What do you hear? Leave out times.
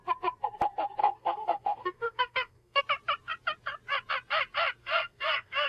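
Crackin' Up Coco Monkey plush toy chuckling and chattering in baby-monkey sounds from its built-in speaker as it dances and spins.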